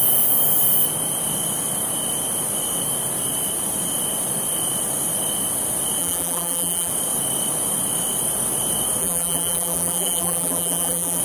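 Night-time insect chorus: a steady high-pitched shrilling with a lower chirp that pulses over and over at an even pace. It dips slightly about a second in.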